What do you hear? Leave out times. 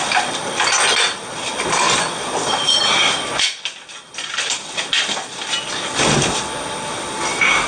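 Metallic clicks and clacks with rustling as guns are handled and pulled from soft padded gun cases: a shotgun and rifles knocking and clinking.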